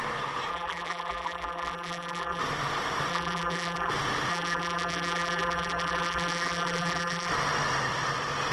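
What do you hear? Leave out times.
Go-kart engine running continuously, its note shifting a little up and down, with a few brief clicks.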